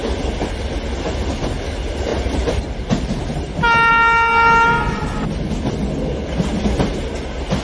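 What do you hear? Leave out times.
Large-scale electric model passenger train rolling along garden track with a steady rattle of wheels on rails.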